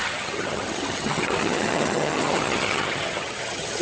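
Wind blowing outdoors, a rushing noise that swells about halfway through and eases off again.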